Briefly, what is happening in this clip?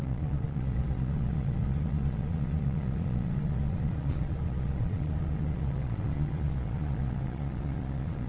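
Semi-truck's diesel engine running steadily at low speed as the rig creeps forward.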